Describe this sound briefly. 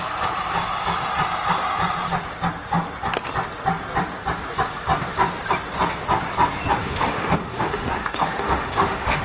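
GWR 28xx class 2-8-0 steam locomotive moving slowly.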